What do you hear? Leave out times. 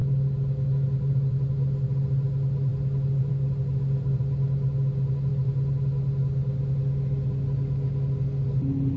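John Deere combine running, heard from inside the cab as a steady low hum while the unloading auger empties soybeans into a grain trailer.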